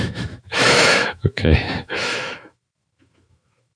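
A man breathing and sighing audibly into a close microphone, several breathy exhales around a spoken "okay", with one small click just before the word.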